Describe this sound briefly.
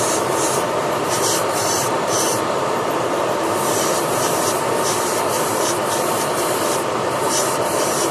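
Airbrush spraying paint, its hiss swelling in repeated short bursts over a steady background hiss with a faint steady tone.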